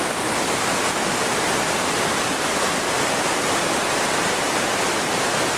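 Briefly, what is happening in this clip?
Steady rush of pouring and splashing water from a water-park play structure and slide, with no pause.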